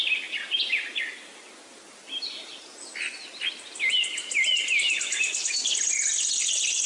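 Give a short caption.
Small birds chirping and twittering, many quick overlapping calls in a busy chorus.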